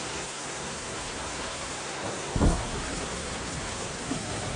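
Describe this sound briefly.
Steady rain falling, with thunder.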